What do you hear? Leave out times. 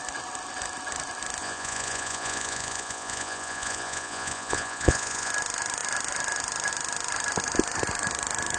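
High-voltage spark from an EDIS4 ignition coil pack arcing continuously across an open air gap between two electrodes, a steady, rapid hissing crackle of fast-repeating discharges.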